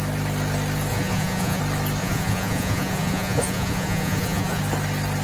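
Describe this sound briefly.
Aquarium air pump running: a steady low electric hum, with faint bubbling of water from the aerated tank.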